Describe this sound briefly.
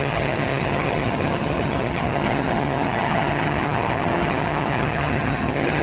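Heavy diesel construction machinery running steadily with a low rumble.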